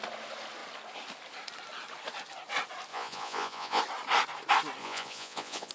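A dog panting close by, loudest in a few short, breathy gasps from about two and a half to four and a half seconds in, over the steady rush of a stream.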